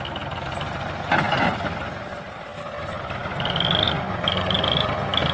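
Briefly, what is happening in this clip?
Ford 4000 tractor engine running under load as it pulls a heavily loaded trolley.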